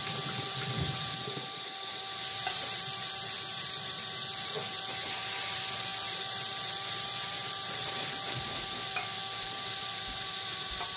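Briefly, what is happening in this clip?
Small motor of a kinetic painting machine running steadily, a constant whir with a thin high whine held at one pitch.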